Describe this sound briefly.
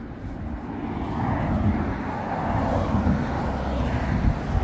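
Road traffic, several vehicles passing close by with tyre and engine noise.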